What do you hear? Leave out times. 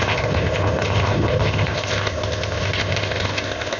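Electrical arcing on a wet power pole in heavy rain: a loud, steady mains buzz with rapid crackling and snapping over it, the sign of a fault burning on the pole.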